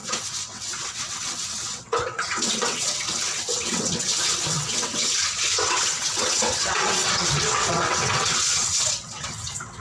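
Chicken curry gravy bubbling and sputtering in a kadai on the stove, growing louder a little past the middle and easing off near the end.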